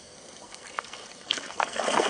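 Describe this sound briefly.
Kayak paddle strokes: splashes and drips of water off the paddle blades in a few short bursts, with quiet gliding between them.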